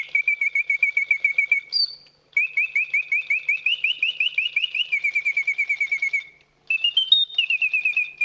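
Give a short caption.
Karl Griesbaum singing bird cage automaton whistling its mechanical birdsong through a bellows-blown piston whistle. Phrases of rapid chirps, up-and-down warbles and level runs of quick repeated notes are broken by short pauses, with a faint low hum underneath.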